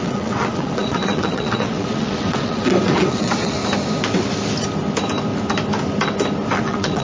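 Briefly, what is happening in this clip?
Supermarket checkout ambience: a steady electrical hum runs under scattered clicks and taps from the cash register and counter as the cashier works the till.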